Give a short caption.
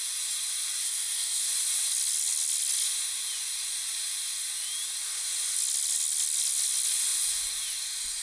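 High-speed dental handpiece cutting a crown preparation, a hiss of air and water spray over a steady suction hiss.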